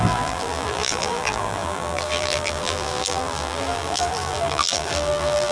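Scattered sharp metallic clicks and clinks of via ferrata lanyard carabiners knocking against the steel safety cable and iron rungs, the loudest about four and a half seconds in, with a dull thump at the start.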